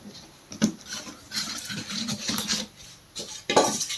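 Cardboard box and styrofoam packing blocks being handled as an inverter UPS is unpacked: light rustling and scraping with a few short knocks, one about half a second in and two near the end.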